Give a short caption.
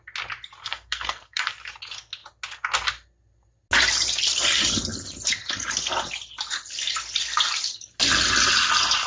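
Plastic packaging crinkling and being snipped with scissors in irregular bursts.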